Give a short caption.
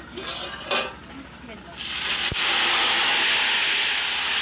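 A hot cooking pot of browned onions sizzling as gur (jaggery) syrup is poured into it.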